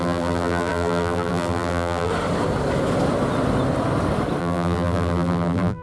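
MAN concrete mixer truck driving past, a steady diesel engine rumble with tyre noise. It cuts off about five and a half seconds in.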